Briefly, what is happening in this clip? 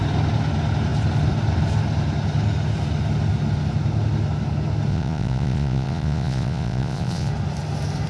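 Kartar 4000 combine harvester's diesel engine and threshing machinery running steadily while it cuts wheat.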